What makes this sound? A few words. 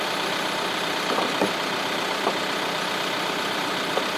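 sledgehammer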